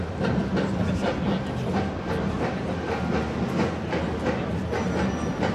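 Loud, steady outdoor din with frequent irregular sharp clicks and clacks.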